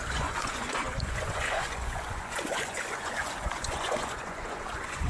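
Shallow seawater washing among shore rocks, with short splashes as a hooked fish thrashes at the surface.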